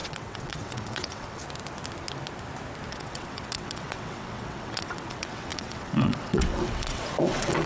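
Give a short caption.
Wood campfire crackling, with many small sharp pops and snaps scattered throughout.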